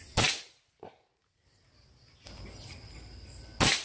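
Two shots from a PCP air rifle, each a sharp crack, about three and a half seconds apart, with a faint short knock about a second in.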